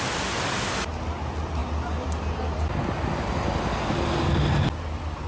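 Steady rush of water from a rocky creek cascading over boulders, with a low rumble underneath that swells briefly near the end. The sound changes abruptly about half a second in and again near the end.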